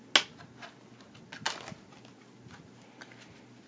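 Handling of a Blu-ray steelbook case and disc: a sharp click about a third of a second in, then a rougher click with a brief rustle about a second and a half later, and a few faint taps between.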